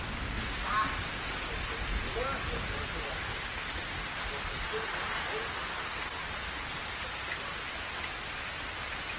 Beselich Niedertiefenbach - rainy afternoon in garden
a rainy afternoon in the garden, thunder and rain
(Sony PCM D50, DPA4060)
Beselich, Germany, 13 July 2014